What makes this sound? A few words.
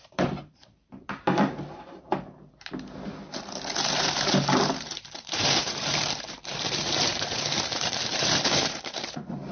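plastic bag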